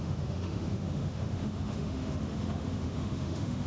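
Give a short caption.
Street-market crowd ambience: a steady low rumble with indistinct chatter of passing shoppers mixed in.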